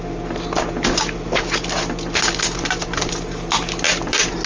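Cardboard shipping box and packing materials being handled, an irregular run of clicks, crinkles and knocks.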